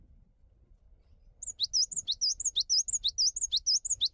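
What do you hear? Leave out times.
Cinereous tit (gelatik batu) singing: two loud bursts of rapid, high, repeated sweeping notes.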